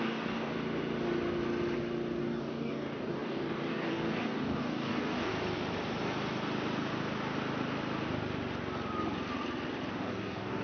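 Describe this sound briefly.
Motorcycle engine running at low riding speed, its note rising and easing off a few times over steady road and street noise.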